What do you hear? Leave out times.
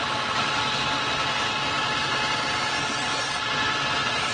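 Clausing metal lathe running with a steady mechanical whine while a hand file is worked against the spinning bar in its chuck.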